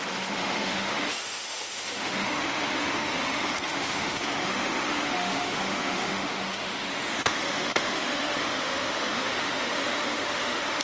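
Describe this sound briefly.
Cat 550 wheeled harvester working close by, its engine and hydraulics running steadily while the dangle processing head handles a tree with continuous cracking and splintering of wood and branches.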